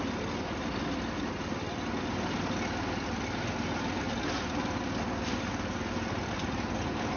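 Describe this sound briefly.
An engine running steadily, with a steady low hum, amid outdoor market noise.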